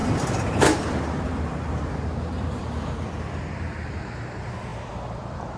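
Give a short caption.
Road traffic passing below.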